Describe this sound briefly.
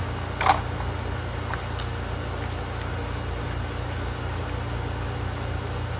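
A Bengal cat crunching dry treats at a plastic treat-puzzle feeder.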